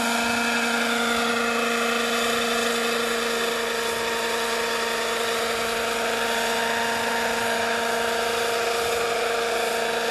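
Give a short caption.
Radio-controlled scale Eurocopter EC-120B model helicopter flying, its engine and rotors running at a steady pitch.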